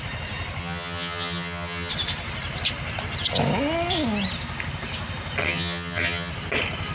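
A single drawn-out animal call, a bit under a second long, rising and then falling in pitch about halfway through, over a steady low hum, with short high chirps in the second half.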